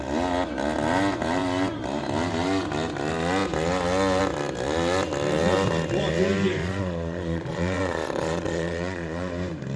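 Extra 300 aerobatic model plane's engine and propeller, pitch rising and falling rapidly over and over as the throttle is worked to hold the plane hanging nose-up in a torque roll.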